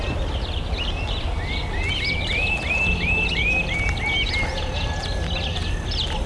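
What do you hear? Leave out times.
Many birds chirping and trilling over a low steady hum.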